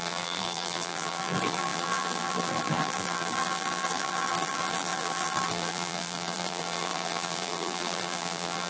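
Kitchen tap running water into a stainless steel sink while a greasy sharpening stone is rinsed and rubbed clean under the stream. There is a sharp knock about two and a half seconds in.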